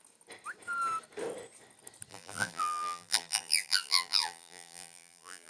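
Young green parakeet calling: three short whistled notes that rise and then hold level, about 0.5 s in, about 2.5 s in and near the end, with a quick run of falling chirps in between.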